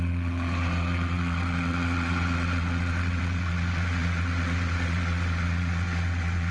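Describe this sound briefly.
Lycoming piston engine and propeller of an aerobatic monoplane running steadily at high power, heard close up with airflow rushing over the microphone.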